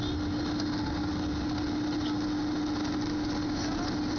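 Boeing 767-300ER jet engines running steadily at low power, heard from inside the cabin as a steady hum over a low rumble while the airliner taxis.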